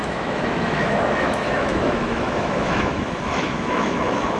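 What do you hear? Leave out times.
Jet engines of a climbing Airbus A320 airliner running at climb power: a steady, loud rushing noise with a thin high whine that slowly falls in pitch.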